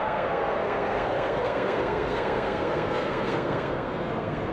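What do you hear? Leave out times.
Boeing 787 Dreamliner's twin jet engines at takeoff power as the airliner lifts off and climbs.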